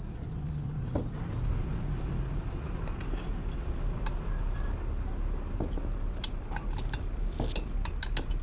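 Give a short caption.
Steel socket spanner clinking against the cylinder head bolts of a TVS XL Super moped engine as they are tightened in a cross pattern.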